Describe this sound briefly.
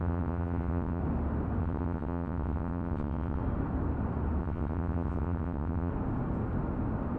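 Steady cabin noise inside an Airbus A320neo airliner: a constant rumble of engines and airflow.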